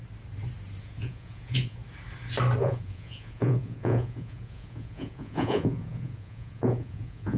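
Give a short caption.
Handling noise of a Gigabyte R9 390 graphics card being turned over in the hands on a wooden desk: scattered knocks, clicks and rubs of the card against hands and desktop, with a low steady hum underneath.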